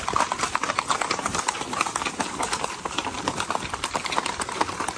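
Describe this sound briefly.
A ridden horse's hooves clip-clopping fast and evenly on a paved road, a rapid steady patter of hoofbeats heard from the saddle.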